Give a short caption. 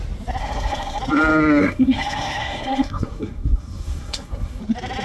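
Sheep bleating repeatedly with a quavering tone, some calls high and some deeper, in two bouts.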